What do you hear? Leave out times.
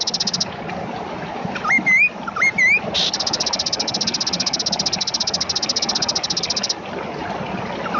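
Kaso-kaso bird calling.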